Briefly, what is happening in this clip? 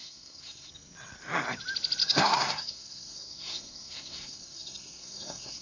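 Wild outdoor ambience of insects trilling in rapid high pulses, with a few short chirping calls.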